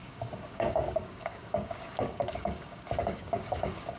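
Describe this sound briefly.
Wire whisk beating an egg into thick choux pastry dough in a stainless steel bowl, its wires clinking and scraping against the metal.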